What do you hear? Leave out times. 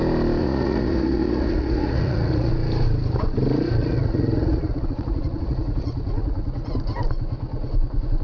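Small Yamaha dual-sport motorcycle's single-cylinder four-stroke engine running at low trail speed, its pitch wavering with the throttle.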